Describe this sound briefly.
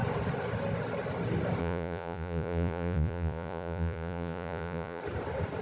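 Steady road-traffic noise.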